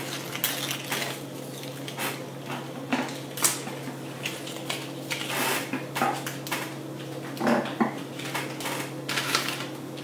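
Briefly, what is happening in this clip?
Scattered rustles, taps and knocks of objects being handled and moved, over a steady low hum.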